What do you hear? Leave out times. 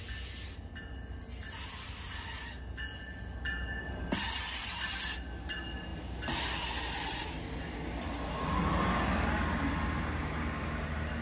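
Train rolling past with a steady low rumble, its steel wheels squealing against the rail in thin high tones.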